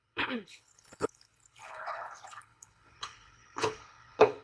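Water poured into a metal pot of soaked chickpeas, splashing and dripping, with a few separate splashes near the end.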